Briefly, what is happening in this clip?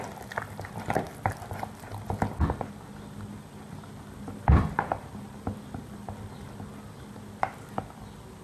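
Spoon stirring a thick flour batter in a plastic bowl: wet squelching with irregular clicks and knocks of the spoon against the bowl, and one louder knock late on.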